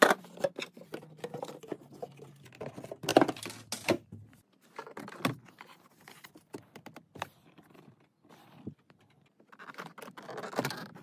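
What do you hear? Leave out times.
Irregular plastic clicks, knocks and rattles of a Honda Odyssey's engine air filter housing and filter being handled, and later of the glove box being opened to reach the cabin filter.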